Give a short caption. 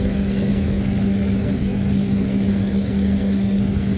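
Compressed-air hiss of an Aeropro A608 gravity-feed air spray gun spraying paint, over a steady low hum.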